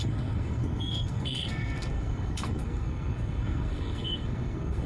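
Steady low background rumble, with a few brief high chirps and a single click about two and a half seconds in.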